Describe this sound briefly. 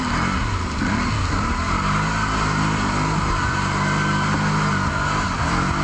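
ATV engine running under way on a muddy trail, its pitch rising and falling as the throttle opens and eases.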